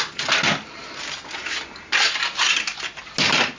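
Hard plastic toy fire engine parts clacking and rattling as they are handled on a workbench: a handful of sharp knocks spread over a few seconds.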